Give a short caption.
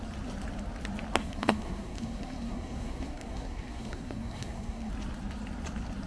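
Rain falling on an umbrella: scattered drops tapping on the canopy.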